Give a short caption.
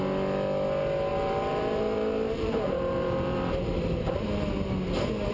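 Lotus race car's engine heard from inside the cockpit under hard acceleration, its pitch climbing through the gears with breaks at each upshift.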